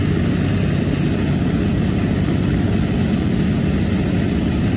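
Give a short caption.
Steady drone of a propeller seaplane's engine and propeller in cruise, heard from inside the cabin.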